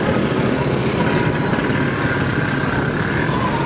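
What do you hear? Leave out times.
Motorcycle engine running steadily while riding, mixed with road and wind noise and the sound of nearby traffic.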